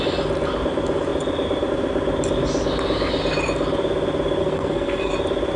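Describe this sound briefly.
A metal spoon scraping and clicking against a porcelain bowl, a few light clinks scattered through, over a steady background hum with a high whine in it.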